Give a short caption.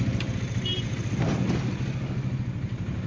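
Motorcycle engine running steadily while riding, heard from the rider's seat along with road and wind noise.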